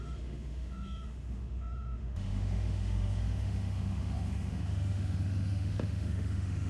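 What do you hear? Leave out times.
Heavy diesel engine of a wheel loader running and revving up again and again as it works.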